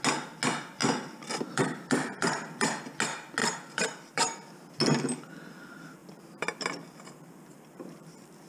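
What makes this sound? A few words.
hammer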